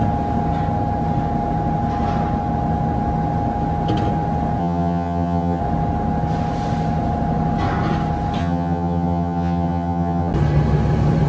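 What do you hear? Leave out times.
Large hydraulic press running, its pump motor giving a steady low hum.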